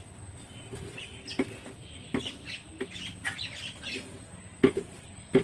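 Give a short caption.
Irregular sharp knocks and clinks of cooking utensils, about six of them spread across the stretch.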